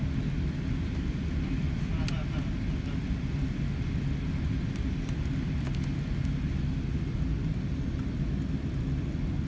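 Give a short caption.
Cabin noise of an Airbus A380-800 rolling on the ground after landing: a steady low rumble from the engines and airframe.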